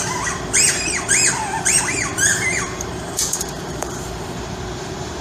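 A run of about five short chirping calls from an animal or bird, each rising and falling in pitch, over a steady background hum. Just after they stop come three sharp clicks, the loudest sounds.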